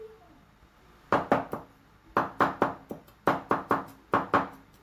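Cleaver mincing garlic and shallots on a wooden cutting board: quick chopping knocks starting about a second in, in short bursts of a few strokes each.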